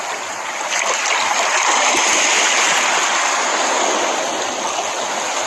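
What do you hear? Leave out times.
Small ocean waves breaking and washing up a sandy shore.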